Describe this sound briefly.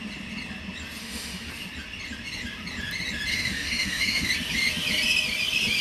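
Trenitalia double-deck regional train pulling into the station, a low rumble under a high, multi-pitched squeal of its brakes and wheels.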